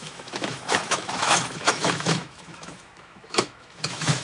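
Footsteps on grass, then a Gorilla four-wheeled poly dump cart being wheeled and tipped: a run of short knocks and rattles with plastic rustling, and a sharp knock about three and a half seconds in.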